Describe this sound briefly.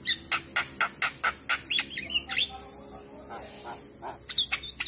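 Javan myna (jalak kebo) singing vigorously: bursts of fast, repeated chattering notes mixed with short whistled glides, with brief pauses between phrases, over a steady high hiss.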